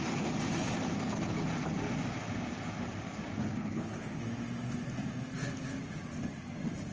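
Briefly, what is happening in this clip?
PKP Intercity EP07 electric locomotive passing slowly during shunting.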